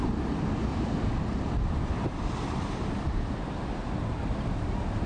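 Ocean surf washing on a beach, with wind buffeting the microphone; a steady, loud rush with no break.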